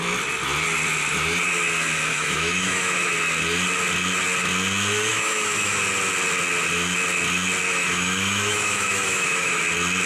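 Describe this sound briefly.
TVS 50 Champ moped's small two-stroke engine revved hard while the moped stands still: the throttle is blipped over and over.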